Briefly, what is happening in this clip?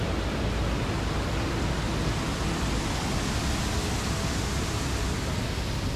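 Waterfall's falling water as a steady, full rush of noise.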